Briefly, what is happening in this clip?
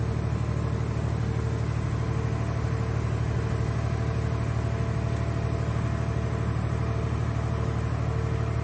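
Hydraulic scrap-car baler and its grab crane running with a steady low machine hum while the grab lifts and swings crushed car scrap.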